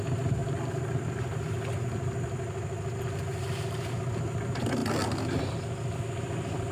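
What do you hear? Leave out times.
Small boat's engine idling steadily, with a few short knocks and scrapes.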